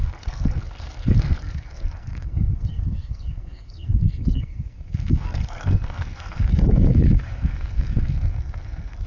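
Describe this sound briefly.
Water poured from a basin into a battery sprayer tank through its strainer basket, trickling and splashing steadily. Irregular low rumbles on the microphone run underneath, the strongest late on.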